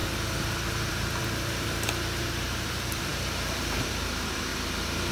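Electric folding soft top of a 2011 Audi TT convertible running as the roof folds down, a steady mechanical hum over the 2.0 TFSI engine idling.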